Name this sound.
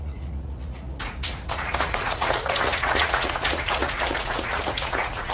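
crowd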